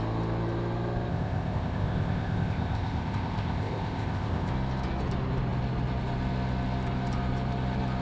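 An IWL Berlin scooter's single-cylinder two-stroke engine running steadily at cruising speed, heard from on board the moving scooter.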